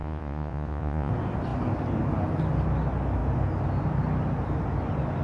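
Steady outdoor background rumble, strongest low down, with no distinct event in it.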